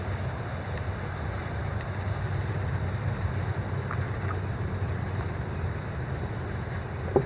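Steady outdoor background rumble and hiss with no clear single source. There are two faint short chirps about four seconds in and a brief sharp sound near the end.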